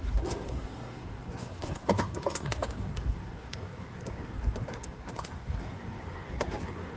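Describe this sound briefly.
Steel ATV tire chain jangling and clinking as it is pulled up around the tire and tightened by hand.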